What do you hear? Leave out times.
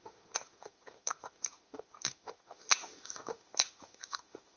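Close-miked chewing of egg curry and rice eaten by hand: a steady run of wet mouth clicks and lip smacks.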